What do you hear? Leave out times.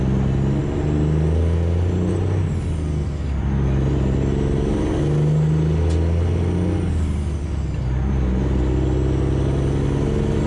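Straight-piped Freightliner Classic XL semi truck accelerating up through the gears. The diesel's note climbs in each gear and breaks off briefly at roughly six shifts, with a thin high whine rising along with each pull.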